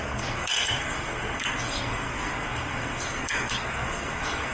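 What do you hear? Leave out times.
A steel spoon clinking against a metal mixing bowl as spoonfuls of yogurt are scooped and knocked off into it: about five sharp, irregular clinks with a short ring.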